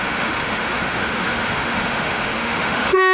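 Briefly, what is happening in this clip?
Single-car diesel railcar approaching and passing an unguarded level crossing.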